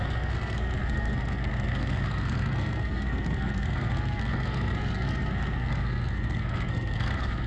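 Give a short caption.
Harley-Davidson Shovelhead V-twin motorcycle engine running steadily under way on a gravel road, with a steady hiss of wind and road noise over it.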